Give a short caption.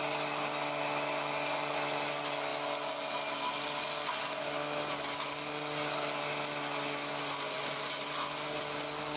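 Angle grinder converted into a grass cutter, running with a metal blade and cutting through weeds and grass: a steady motor whine with the hiss of the cutting.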